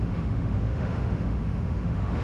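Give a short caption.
A Modine Hotdawg gas unit heater running at start-up with a steady low drone.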